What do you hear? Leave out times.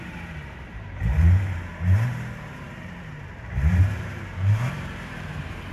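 BMW X5 3.0d's straight-six diesel engine being revved over and over while parked.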